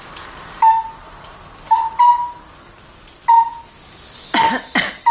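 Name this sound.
parrot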